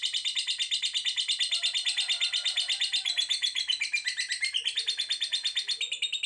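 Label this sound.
lovebird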